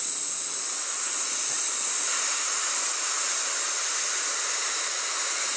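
Steady hiss of air being blown into a dead deer's lungs through its trachea. Part of the air leaks back out past a hole in the trachea that is too big.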